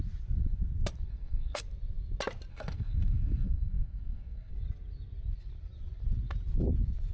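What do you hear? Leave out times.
Small hatchet splitting thin sticks of firewood into kindling: repeated sharp knocks and cracks of the blade on wood at irregular intervals, over a steady low rumble.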